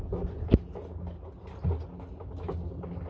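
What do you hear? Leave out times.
Blue land crabs crawling over a plastic lid and tire, their legs and claws making a patter of small clicks and scrapes.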